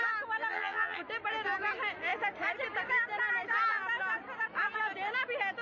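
Speech only: several women talking at once, their voices overlapping in a crowd.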